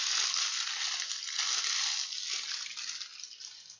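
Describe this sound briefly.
Clear plastic packaging crinkling and crackling loudly as it is handled and pulled at.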